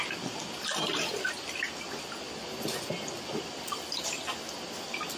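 Water splashing and dripping as hands sort and rinse a basin full of small fish, loudest at the start and about a second in, followed by scattered faint clicks and snips of scissors cutting the fish.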